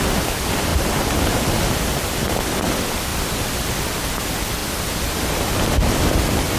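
Steady hiss of room noise with a few faint taps and knocks from a stretched canvas being handled and tilted, including one low thump a little after five and a half seconds in.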